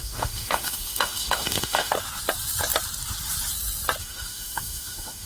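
Butter sizzling in a frying pan on a portable gas stove as a pav bun is heated in it, with a scatter of sharp crackles and pops.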